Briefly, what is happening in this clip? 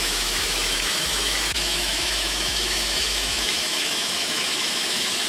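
Bathtub faucet running at full flow, water pouring into a filling tub with a steady rushing splash.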